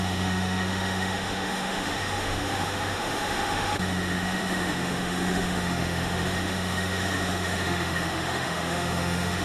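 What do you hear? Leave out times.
Kubota crawler combine harvester running while it cuts rice: a steady low diesel engine hum under the constant noise of the working header and threshing machinery.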